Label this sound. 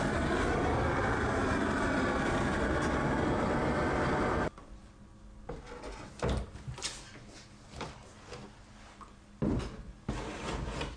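gas flame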